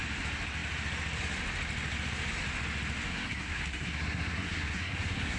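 17.5 hp engine of a homemade snowblower running steadily at an even speed.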